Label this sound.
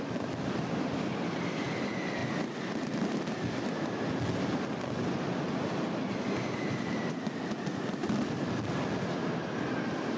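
firecrackers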